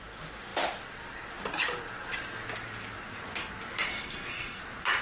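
A handful of light clicks and taps, with faint rustling, from a trading card and its clear plastic holder being handled; the sharpest clicks come just under a second in, about four seconds in and near the end.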